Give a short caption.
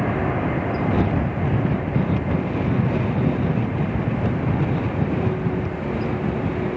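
British Airways Airbus A380's Rolls-Royce Trent 900 turbofans running at taxi power.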